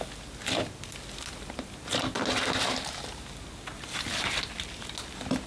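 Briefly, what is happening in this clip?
Soft, fluffy slime being pressed, squished and stretched by hand: irregular short sticky clicks and air pops, some coming in quick clusters, with quiet gaps between.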